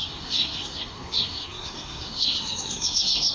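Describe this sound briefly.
Birdsong: many quick chirps going on continuously.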